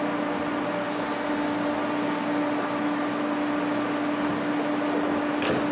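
Steady hum of an Amtrak Acela trainset standing at the platform, its cooling fans and air conditioning running with a constant tone. Two brief sharp sounds come near the end.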